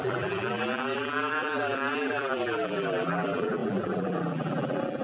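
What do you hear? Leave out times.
Small motorcycle with a homemade exhaust pipe made from a can, its engine revving.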